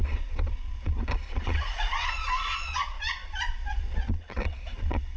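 A woman's high-pitched, wordless shriek of surprise about two seconds in, wavering and lasting around a second, followed by short excited cries. A steady low rumble and scattered knocks run underneath.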